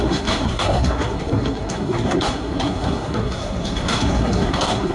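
Racing pigeons cooing, with several sharp wing flaps as birds take off and land around the loft.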